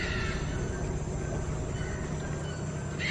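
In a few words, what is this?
animal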